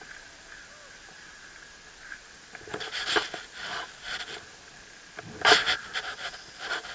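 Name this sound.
skis on snow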